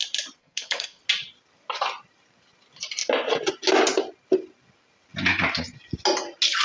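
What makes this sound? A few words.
blender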